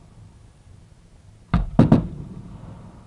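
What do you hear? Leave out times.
Aerial fireworks going off close by.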